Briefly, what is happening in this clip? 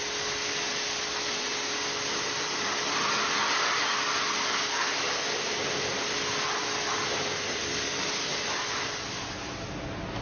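Pressure washer jet spraying water onto a car's rear bodywork.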